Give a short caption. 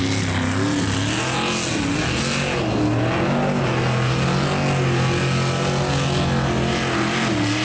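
Mud truck engine revving hard under load, its pitch rising and falling again and again.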